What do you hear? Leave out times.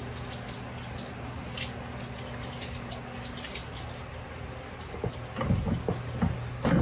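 Kitchen faucet running into the sink as bell peppers are rinsed under it, water spattering, over a steady low hum.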